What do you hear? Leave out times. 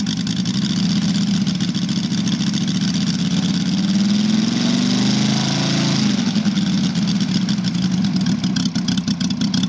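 Moki 250cc five-cylinder radial engine of a quarter-scale Hawker Sea Fury model running on the ground at idle.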